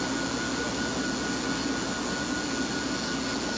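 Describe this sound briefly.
Steady hiss with a low hum and a thin high whine underneath: the background noise of an old 1960s film soundtrack.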